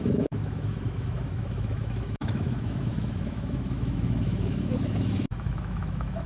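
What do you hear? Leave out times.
A motor vehicle engine running steadily.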